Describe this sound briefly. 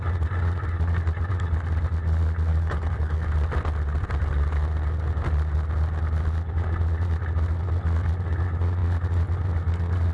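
Onboard sound of a small open-wheel dirt-track race car's engine running hard and fairly steadily at racing speed, with little change in pitch.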